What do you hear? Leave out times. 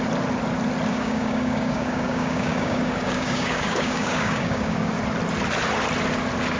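Distant ferry approaching across the water, its engines giving a steady low hum, with small waves lapping at the shore now and then.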